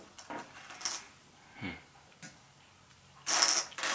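Jelly beans clicking and rattling in a bowl as fingers sort through them, with a louder clatter near the end.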